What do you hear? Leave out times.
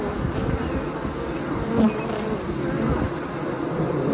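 Honey bees buzzing in a crowd at a hive entrance: a steady, dense hum of many wingbeats that swells now and then as bees fly close past.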